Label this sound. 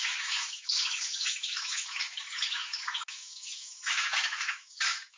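water tap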